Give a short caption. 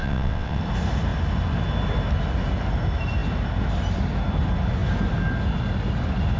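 Freight train cars rolling past on the track: a steady, loud low rumble of steel wheels on rails, with a few faint, brief high squeals.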